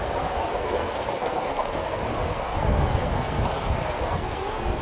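Steady rushing outdoor noise with an uneven low rumble underneath.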